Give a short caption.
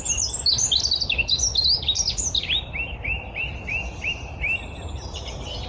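Dawn chorus: many songbirds singing over one another in a continuous mix of trills and whistles.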